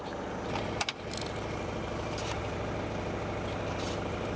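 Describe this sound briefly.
Mercedes 240GD's four-cylinder diesel engine idling with a steady drone, heard from the cabin.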